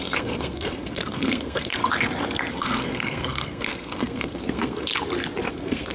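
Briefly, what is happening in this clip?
Close-miked eating of breaded, sauce-coated fried chicken drumsticks: crunchy bites and wet chewing, with many small clicks and smacks.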